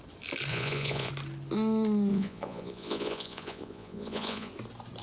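Bite into a crispy fried flauta crunching for about a second, then a short hummed "mmm", the loudest moment, followed by irregular crunching as the fried tortilla is chewed.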